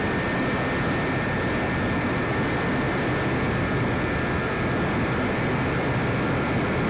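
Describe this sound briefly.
RC model airplane's motor and propeller running at full throttle, heard from on board.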